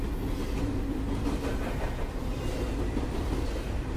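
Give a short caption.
Double-stack container freight train rolling past on the adjacent track: a steady, loud rumble and clatter of steel wheels on rail, with a faint ringing hum and short high-pitched squeals now and then.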